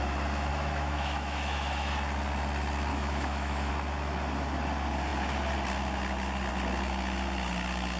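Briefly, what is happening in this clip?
Bobcat S130 skid-steer loader's diesel engine running loud and steady while it works.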